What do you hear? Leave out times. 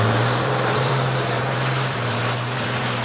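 Modified tractor-pulling tractor's engine running loud at steady high revs.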